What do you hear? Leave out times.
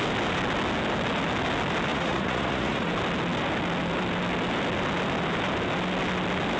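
Radio-controlled Zivko Edge 540 model aerobatic plane in flight, heard from a camera mounted on the plane: a steady rush of propeller and wind noise, with a faint low motor note that wanders in pitch as the throttle changes.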